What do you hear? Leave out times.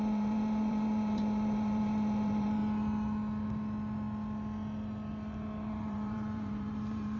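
2 kW portable induction heater running: a steady electrical hum with higher whining tones that rise, fade and shift.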